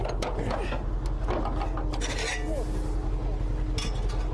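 Scania 143M truck's V8 diesel engine running steadily at low revs as the truck creeps forward into position, with knocks and rattles from the truck. A steady tone joins the engine about one and a half seconds in.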